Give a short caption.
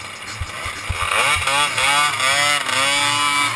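Youth 90 cc quad (ATV) engines idling and revving.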